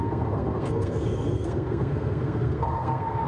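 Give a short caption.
TGV cab noise: the running train's steady low rumble.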